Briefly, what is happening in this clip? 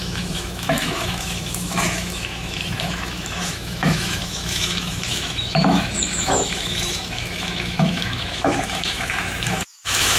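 Wooden spatula stirring chicken and mixed vegetables in a stone-coated non-stick pan, with repeated scrapes and knocks against the pan over the sizzle of frying food.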